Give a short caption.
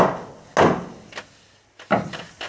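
Hammer blows driving wedges into a log's mortise to lock the log into place.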